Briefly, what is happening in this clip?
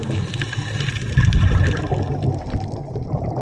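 Muffled rumbling water noise picked up underwater by a camera in its housing.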